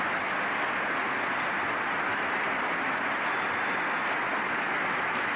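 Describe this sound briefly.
A large audience applauding, a dense and steady clapping.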